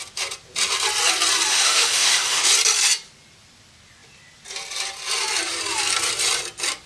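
Small diamond stone drawn along the side of a backsaw's steel teeth in two long strokes, each a grating scrape of about two and a half seconds with a pause between, and a few light clicks before and after. The stone is taking the high spots off the freshly set teeth so that the set is even on both sides.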